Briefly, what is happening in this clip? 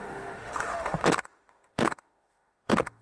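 GHK G5 gas-blowback airsoft rifle firing single shots.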